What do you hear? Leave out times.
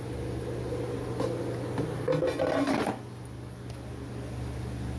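Air fryer running with a steady low hum.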